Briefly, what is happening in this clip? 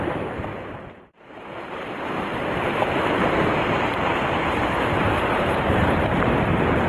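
Sea surf washing over rocks, a steady rushing wash, with wind buffeting the microphone.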